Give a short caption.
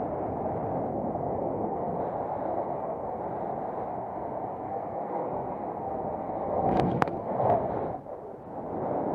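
Wind rushing over the camera's microphone in paragliding flight: a steady, loud noise of air.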